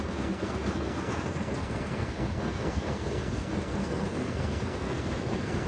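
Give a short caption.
Coal train hopper cars rolling past at close range: a steady, loud rumble of steel wheels on rail.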